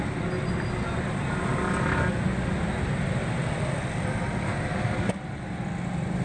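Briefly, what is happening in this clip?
Busy roadside street ambience.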